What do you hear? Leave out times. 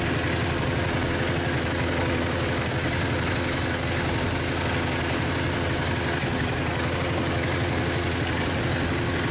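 Small fishing boat's engine running steadily, an even, unchanging hum.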